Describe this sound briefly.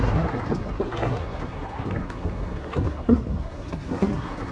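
Wind buffeting the microphone over water sloshing around a small boat, with irregular knocks and splashes.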